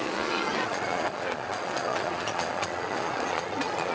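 Theme-park ride train with carriages moving off about a second in: a steady low hum with a run of sharp clicks from the wheels on the track.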